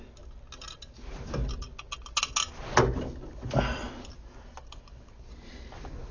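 Hands handling wiring and metal parts behind a truck's dashboard: a run of small clicks, ticks and rattles, with a couple of louder knocks about two and a half and three and a half seconds in.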